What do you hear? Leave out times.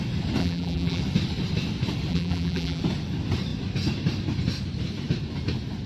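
Freight cars (covered hoppers, a tank car, centerbeam flatcars) rolling past at track side: steady wheel-on-rail rumble with frequent clicks and clacks as wheels cross rail joints.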